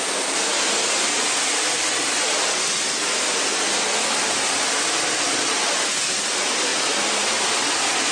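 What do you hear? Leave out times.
A steady, loud hiss of water spraying onto a carpet during cleaning.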